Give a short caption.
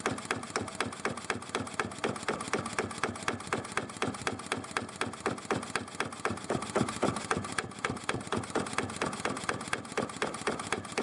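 Yanmar NK2 single-cylinder diesel stationary engine idling steadily, each firing stroke a sharp knocking 'kan' in an even beat.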